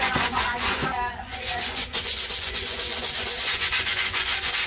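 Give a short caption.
A brush scrubbing a soapy sneaker in rapid back-and-forth strokes, with a few brief pauses.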